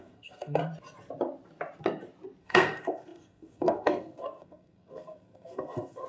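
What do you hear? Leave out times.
Wooden parts of a handmade folding table knocking and clacking together and against a wooden bench as the tabletop boards are lifted and a leg is fitted into its slots. The knocks come irregularly, about a dozen of them.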